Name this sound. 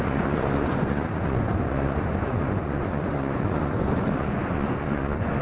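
wind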